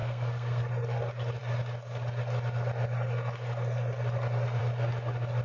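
Electric meat grinder running with a steady motor hum while it grinds chicken heads fed into it by hand.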